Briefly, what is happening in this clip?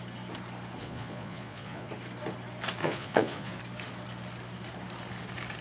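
Small clear plastic zip-lock bag crinkling and crackling as it is opened and handled.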